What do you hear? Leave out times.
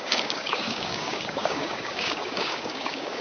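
Kayak paddle blades dipping into river water: irregular small splashes and drips over a steady wash of water.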